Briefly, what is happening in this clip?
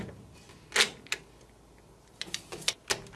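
Small magnetic balls clicking against each other as hands press and shape a block of them with a white card.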